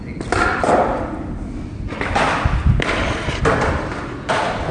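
Skateboard on concrete: the board clacks and thuds against the ground several times, with rolling wheel noise between the knocks.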